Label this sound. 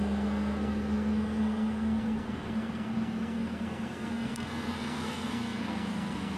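vehicle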